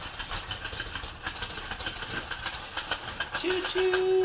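A battery-powered toy train running on its track, with a busy rattling, clicking chug from its motor and wheels. A little over halfway in, a steady held tone starts and lasts about a second and a half.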